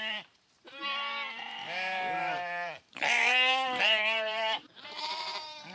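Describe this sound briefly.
Sheep bleating: a run of long, quavering bleats, one after another with short pauses between them.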